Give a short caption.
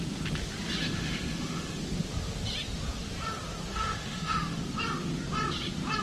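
A crow cawing.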